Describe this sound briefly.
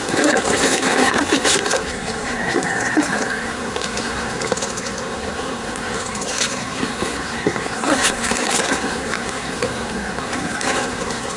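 A little owl shifting about in a wooden nest box, its claws and beak scratching and tapping as it works at a small prey bird. The sound comes in irregular bursts of rustling and clicks.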